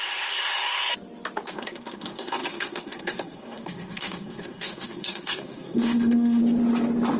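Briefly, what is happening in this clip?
Workshop handling sounds: plywood panels and blue masking tape being laid out and taped together, with scattered clicks, taps and tape noises.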